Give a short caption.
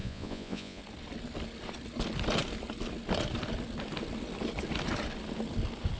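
Trek Marlin 7 hardtail mountain bike ridden down a dirt trail: a steady rumble of tyres on dirt.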